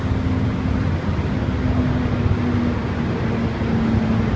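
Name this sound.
traffic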